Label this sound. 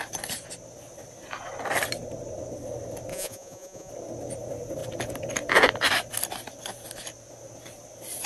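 plastic container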